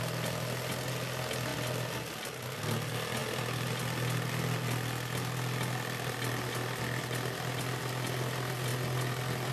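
An electric woodworking power tool running steadily, with a strong low hum and a brief dip in level about two and a half seconds in.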